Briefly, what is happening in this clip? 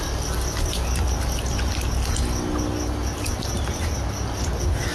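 Soft scratchy rustling and small clicks of hands and a scouring pad gripping and peeling the slippery skin off a cuttlefish wing. A cricket chirps steadily behind it, over a low rumble.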